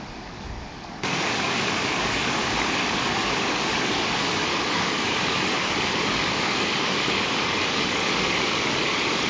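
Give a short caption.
Outlet creek of a mountain lake rushing over rocks in a steady whitewater rush.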